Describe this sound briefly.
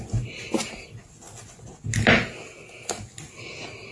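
Fingers scratching and rubbing at the nylon fabric cover of a ballistic backpack panel around a bullet hole.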